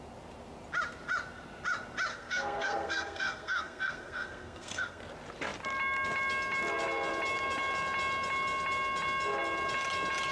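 Diesel freight locomotive bell ringing, about three strikes a second, starting about a second in. About halfway through, a multi-chime air horn comes in with a long steady chord that runs on, with shorter lower horn blasts sounding over it as the train approaches.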